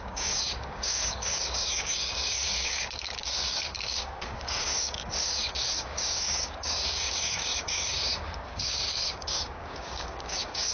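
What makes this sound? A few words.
spray can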